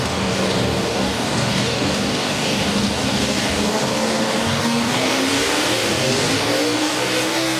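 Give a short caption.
Econo Rod pulling tractor engines running at full throttle while dragging a weight-transfer sled.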